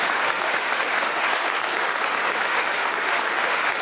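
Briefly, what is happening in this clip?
Audience applauding steadily: dense clapping from a roomful of people.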